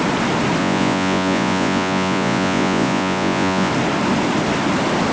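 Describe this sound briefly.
Mountain river cascading over mossy boulders: loud, steady rushing of white water.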